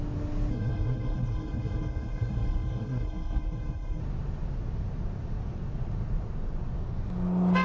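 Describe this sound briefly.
Car accelerating flat out in a roll race from about 30 mph, heard from inside a car's cabin.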